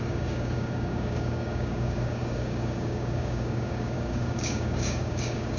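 Hand pepper mill being twisted to grind pepper: about five short grinding strokes, a little over two a second, starting more than four seconds in, over a steady background hum.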